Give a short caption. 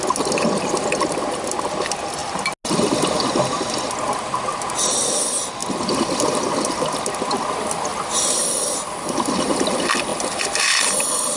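Scuba diver breathing through a regulator, heard underwater.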